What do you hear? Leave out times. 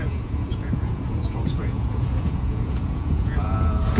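Cabin noise inside an Alexander Dennis Enviro400 EV battery-electric double-decker bus on the move: a steady low road and running rumble.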